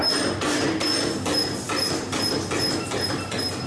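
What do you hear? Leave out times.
Backpack sprayer wand spraying liquid onto a concrete floor.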